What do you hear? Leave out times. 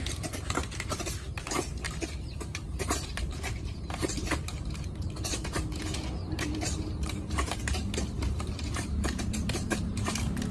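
Cooked snail shells clicking and clattering against plates and each other as several people pick through piles of them by hand, many small irregular clicks close together.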